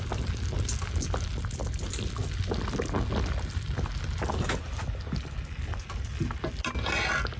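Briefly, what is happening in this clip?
Meat frying, a steady low sizzle with scattered crackles and a few louder bursts of hiss.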